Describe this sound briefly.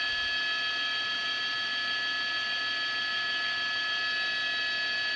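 News helicopter engine and cabin noise: a steady hiss carrying a high whine of several pitches.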